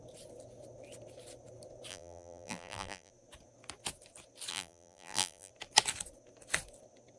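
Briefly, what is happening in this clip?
Hands squeezing and pulling glossy slime through a clear plastic blister tray: an irregular stream of sticky clicks, pops and plastic crackles.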